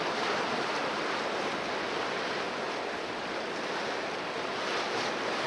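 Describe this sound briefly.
Sailboat moving under sail through open ocean: a steady rush and hiss of water streaming and splashing along the hull, with wind.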